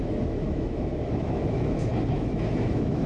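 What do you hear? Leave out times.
Stockholm Metro C14 train running at speed, heard from inside the carriage: a steady low rumble of wheels on rails, with a few sharp clicks scattered through it.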